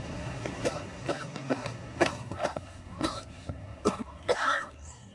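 A man coughing in a long fit: a string of about ten short coughs, with a louder, longer one near the end.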